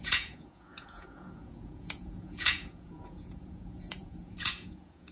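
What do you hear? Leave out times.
Cheburkov Small Strizh folding knife flicked open and closed again and again.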